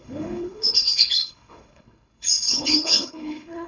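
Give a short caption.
A child's voice making wordless vocal noises, squeaks and gliding sounds in several short bursts, mixed with brief sharp hissing bursts.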